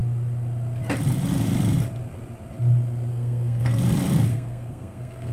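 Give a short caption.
Industrial sewing machine topstitching.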